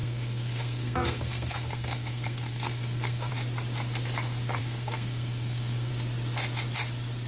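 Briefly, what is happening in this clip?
Chopped carrots, onion and spices sizzling in a stainless-steel sauté pan as a wooden spatula stirs them, with frequent short scrapes and taps of the spatula against the pan.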